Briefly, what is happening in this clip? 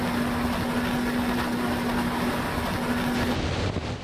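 Jet ski engine running at speed with water rushing and spraying from the wake, and wind buffeting the microphone.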